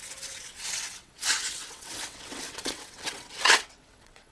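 Plastic zip bags of beads crinkling and rustling as they are handled, in a few short bursts, the loudest about three-quarters of the way through.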